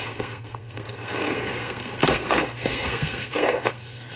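Cardboard shipping box being opened by hand: rustling and scraping of the cardboard flaps and packing, with two sharp cracks a little over two seconds in.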